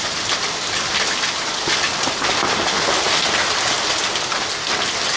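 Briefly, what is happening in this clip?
Hailstones and rain pelting the ground, walkway and nearby surfaces during a hail storm: a dense, steady patter with many sharp ticks throughout.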